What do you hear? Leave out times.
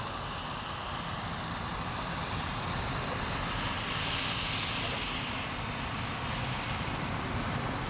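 Claas Jaguar self-propelled forage harvester running under load and chopping maize, with the diesel engines of the silage truck alongside. It is a loud, steady machinery noise.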